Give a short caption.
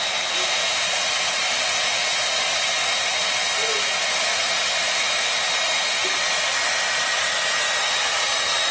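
Handheld hair dryer running steadily: an even rush of blown air with a thin, steady high whine from its motor and fan.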